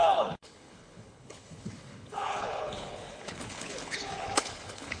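Badminton shoes squeaking on the court floor and the sharp clicks of rackets striking the shuttlecock during a doubles rally, over the noise of the crowd in the hall.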